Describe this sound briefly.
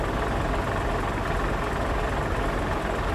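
Steady mechanical hum, engine-like, that keeps the same pitch and level throughout with no separate knocks or revs.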